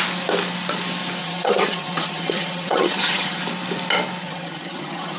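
Tomato and minced-chicken sauce sizzling in a stainless steel pan while a plastic spatula stirs and scrapes it, with a handful of sharp clicks of the spatula against the pan. The sizzle slowly dies down, a little water having just been added to the sauce.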